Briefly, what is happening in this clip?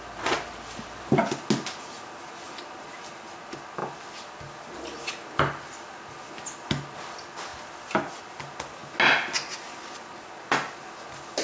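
Scattered light taps and knocks of hands pressing bread dough flat on a wooden board.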